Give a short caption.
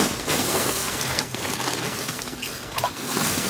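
Deflated vinyl air mattress crinkling and scraping under a small dog's paws as it walks and sniffs across it, in irregular rustles and light scratches.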